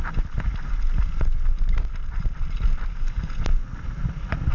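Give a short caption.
Mountain bike descending a rough dirt-and-rock trail: wind buffeting the microphone over the tyres on the dirt, with frequent knocks and rattles from the bike going over bumps and rocks.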